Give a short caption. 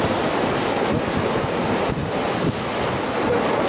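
Wind blowing across an outdoor camera microphone: a steady rushing noise with uneven low rumbling gusts, mixed with the wash of the sea.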